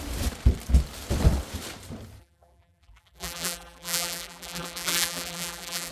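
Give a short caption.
Plastic packaging bag crinkling and rustling as it is handled and pulled, mixed with cardboard scraping and frequent light thumps and knocks, with two short quiet breaks.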